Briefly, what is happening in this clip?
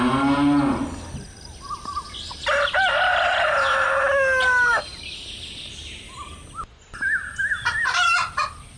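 Farm-animal sounds.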